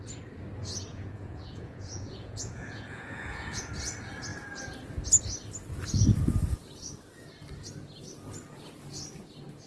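Sunbird calling: a run of short, high, sharp chirps, two or three a second. About five seconds in, a sharp click and then a brief low rumble are the loudest sounds.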